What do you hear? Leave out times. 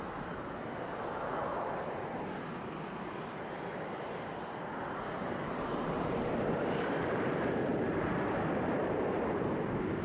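Boeing 777F freighter's GE90 turbofan engines running at taxi thrust as the jet rolls along the taxiway.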